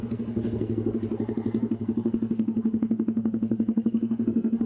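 Small motorcycle engine running steadily close by, a rapid, even putter with no change in speed.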